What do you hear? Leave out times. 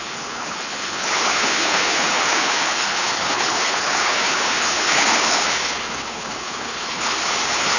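Ocean surf: small waves breaking and washing in.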